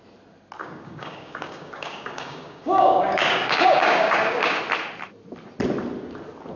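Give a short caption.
Table tennis rallies: a celluloid ball clicking sharply back and forth off the rackets and the table. Between points, spectators in the hall clap and shout.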